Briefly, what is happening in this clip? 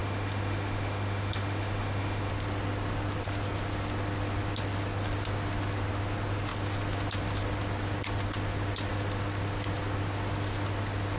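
Computer keyboard being typed on: faint, sparse key clicks at an irregular pace.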